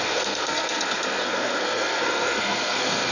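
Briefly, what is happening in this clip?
A 400-watt Bosch electric hand mixer running steadily with its dough hooks kneading stiff flour dough in a steel bowl, with runs of light clicking now and then.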